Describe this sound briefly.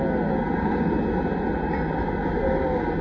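Union Pacific mixed freight train rolling through a grade crossing, a loud steady rumble and clatter of freight-car wheels on the rails.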